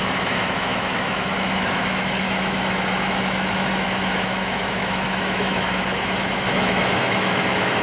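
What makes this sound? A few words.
tractor engine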